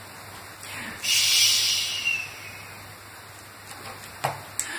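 A person making a long shushing "chhht!" about a second in, then a few short clicks and rustles of a picture book's pages being handled near the end.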